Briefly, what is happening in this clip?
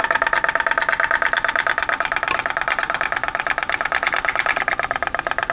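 Pop-pop (putt-putt) toy boat running: its candle-heated boiler, a thin chamber made from a soda can, putt-putts as a fast, even train of clicks that swells and eases a little in loudness.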